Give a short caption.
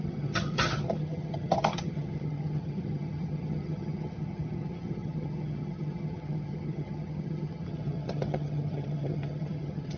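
Kitchen handling sounds over a steady low hum.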